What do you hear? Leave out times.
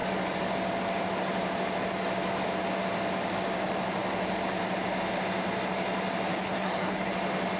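Cessna 208B Grand Caravan's Pratt & Whitney Canada PT6A turboprop running at taxi power, heard from inside the cabin: a steady propeller drone with a high turbine whine over it.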